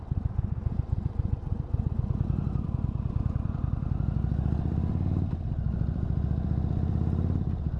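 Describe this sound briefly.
2022 Indian Chief Bobber Dark Horse's Thunderstroke 116 V-twin pulling away from a near stop. Separate loping pulses at low revs give way to climbing revs.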